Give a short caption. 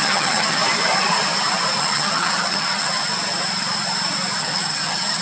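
Steady background hum with a constant thin high-pitched whine above it, engine-like and unbroken, with no distinct calls.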